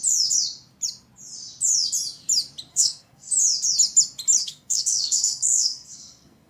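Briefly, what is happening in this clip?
White-eye (pleci) twittering in quick runs of short, high, downward-slurred chirps with brief pauses between runs. This is the call of a female in breeding condition calling to a male.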